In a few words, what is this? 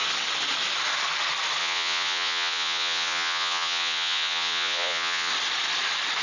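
frying food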